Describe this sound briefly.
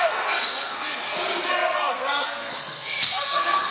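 A basketball dribbling on a hardwood gym floor, with scattered thuds and squeaks of play amid indistinct shouting and chatter from players, all echoing in a large gym.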